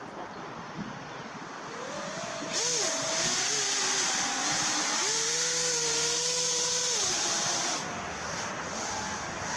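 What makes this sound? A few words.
RC hovercraft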